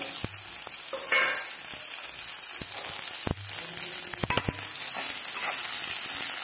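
Cut okra frying in hot oil with mustard seeds and green chillies, sizzling steadily. A spatula stirs in the pan, with a few sharp clicks and knocks.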